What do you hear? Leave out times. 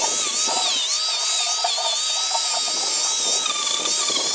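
Angle grinder running with its disc cutting into a wooden log: a steady high whine over irregular scratchy grinding of wood.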